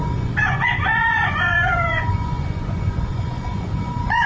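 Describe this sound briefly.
Roosters crowing: two cock-a-doodle-doo crows.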